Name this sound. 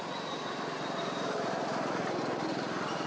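ambient noise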